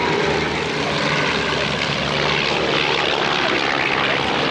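Propeller-driven airplane engine running steadily, with a rush of noise that swells in the second half.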